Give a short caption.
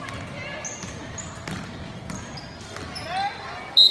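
Basketball gym during a youth game: a ball bouncing on the hardwood floor and sneakers squeaking.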